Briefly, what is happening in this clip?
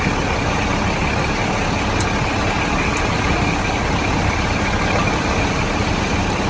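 Caterpillar tracked excavator's diesel engine running steadily as it works its hydraulic arm and bucket.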